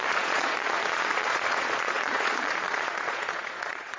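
Audience applauding at the end of a stage tap dance number, fading out near the end.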